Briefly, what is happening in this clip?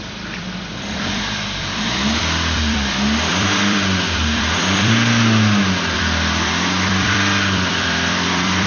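2011 Kia Grand Carnival turbo diesel engine revved in park.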